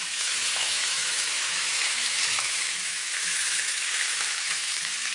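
Cubes of raw lamb shoulder sizzling and crackling in hot olive oil in a skillet over medium-high heat as they start to sear, with a wooden spatula pushing them about in the pan.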